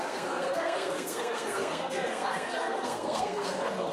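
Several people talking at once in a room, a steady hubbub of overlapping voices with no single clear speaker.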